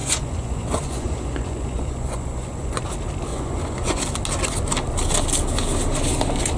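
Paper rustling and crinkling as a decal sheet and its thin protective tissue backing are lifted, bent and flipped by hand. The crinkles are scattered at first and thicken about halfway through, over a faint steady hum.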